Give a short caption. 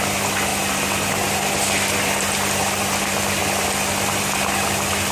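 Hot oil in a kadai sizzling and bubbling steadily as pakoras of gram-flour batter with spinach, potato and onion deep-fry, more batter being added by hand.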